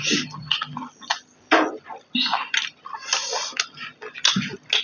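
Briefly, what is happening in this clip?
Close-up chewing and lip-smacking of people eating rice and beef with their hands: a string of short, wet clicks and smacks at uneven intervals.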